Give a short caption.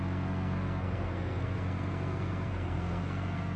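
Compact loader tractor's engine running steadily while the tractor drives.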